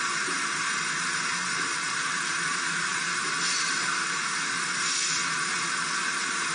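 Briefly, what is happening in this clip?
Steady hiss of background noise.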